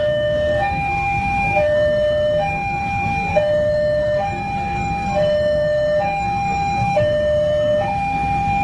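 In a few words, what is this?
level crossing alarm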